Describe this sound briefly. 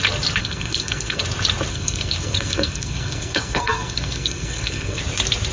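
Hot oil sizzling in a wok over a wood fire.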